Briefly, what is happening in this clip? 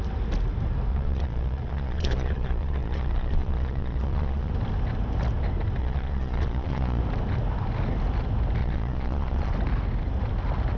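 Steady wind rumbling on the microphone of a moving rider, with road noise underneath.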